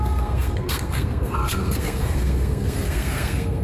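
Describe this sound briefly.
Cat crunching dry kibble: a string of sharp, uneven crunching clicks over a low steady rumble.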